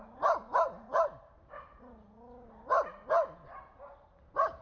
Kruhelska, Przemyśl, Poland - (68) Dogs barking on the way to The Tatars Barrow and The Zniesienie Hill
Binaural recording of dogs barking on the way to The Tatar's Barrow and The Zniesienie Hill.
recorded with Soundman OKM + Sony D100
sound posted by Katarzyna Trzeciak